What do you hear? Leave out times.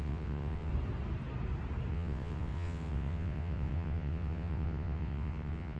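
Steady low outdoor rumble like distant traffic or engines.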